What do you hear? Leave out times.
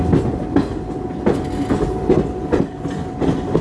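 Wheels of a moving passenger train coach running over the track, heard from aboard: a low rumble with an irregular clatter of sharp clicks over the rail joints, and a faint steady whine underneath.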